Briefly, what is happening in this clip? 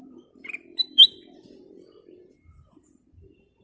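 Ruby-throated bulbul (kutilang emas) calling in four short phrases of two or three quick, sharp notes.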